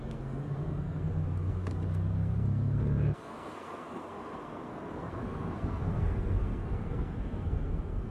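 Car engine hum inside a moving car, rising slightly in pitch as it speeds up. About three seconds in it cuts off suddenly, replaced by a steady rushing of road and wind noise.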